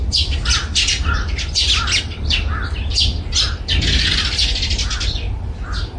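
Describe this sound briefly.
Eurasian tree sparrows chirping in a busy, overlapping chatter.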